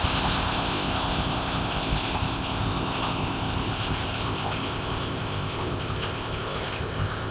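Steady rush of a partly frozen stream running beneath snow and ice.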